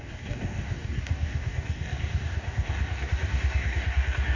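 A motor vehicle engine running close by: a low, evenly pulsing throb that grows louder over the last two seconds.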